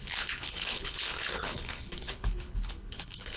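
Wrapper of a Panini Classics football card pack being torn open and peeled back by hand, crinkling in quick, irregular crackles.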